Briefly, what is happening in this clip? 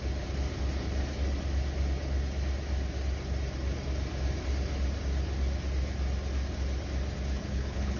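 1991 Ford E350 van's engine idling steadily, heard from underneath the van.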